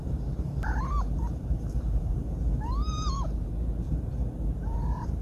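A cat meowing three short times, the middle call the loudest and longest, rising and falling in pitch, over a steady low rumble.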